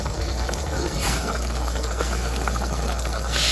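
Pot of hot-dog sauce simmering and bubbling on the stove, a steady low hiss, with a short louder hiss near the end.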